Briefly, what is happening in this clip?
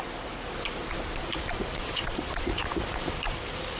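Low, short boar grunts.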